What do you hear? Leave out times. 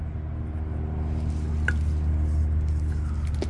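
Steady low machine hum throughout, with a few light clicks and taps as a new oil filter is handled against the motorcycle engine's filter mount.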